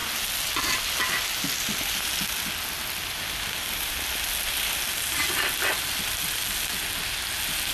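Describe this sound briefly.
Liver, potatoes and peppers sizzling on a sac griddle over charcoal, with a metal spatula scraping and clinking on the griddle now and then as the food is scooped off.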